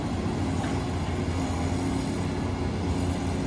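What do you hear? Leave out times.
Diesel engines of excavators and dump trucks running steadily.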